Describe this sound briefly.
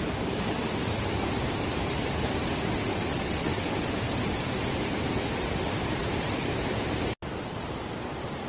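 Rain-swollen mountain stream of muddy floodwater rushing over rocks, a steady, even rush of water.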